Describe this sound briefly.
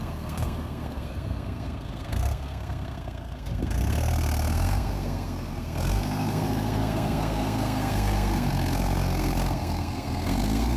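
Mahindra 575 DI XP Plus tractor's diesel engine running while it hauls a trolley loaded with earth.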